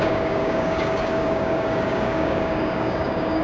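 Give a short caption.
Jet engines of a four-engine Boeing 747-400 heard from a distance as a steady rush of noise, with a steady hum beneath it, as the airliner rolls out after landing.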